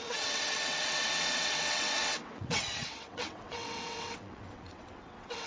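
Cordless drill-driver whirring as it winds an intonation screw through a spring into a brass Telecaster bridge saddle. It runs once for about two and a half seconds, then comes back in shorter bursts.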